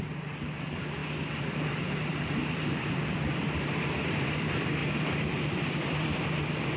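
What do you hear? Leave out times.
KRL electric commuter train running past a station platform.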